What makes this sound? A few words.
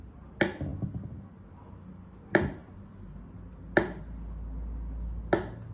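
knife chopping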